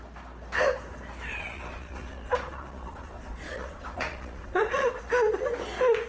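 Laughter in quick, rhythmic high-pitched peals starts about three-quarters of the way through. Before it there are only a few faint knocks and rustles.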